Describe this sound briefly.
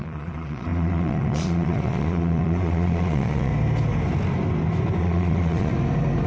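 Irisbus Citelis city bus engine and drivetrain heard from inside the cabin, its pitch rising and falling as the bus speeds up and slows.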